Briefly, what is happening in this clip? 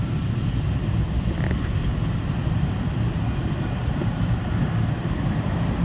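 Subway train running on its rails, a steady low rumble heard from inside the lead car.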